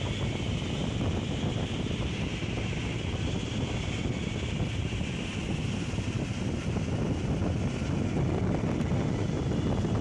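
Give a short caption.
Radial engine of an open-cockpit biplane running in flight, buried in heavy wind rush on the microphone.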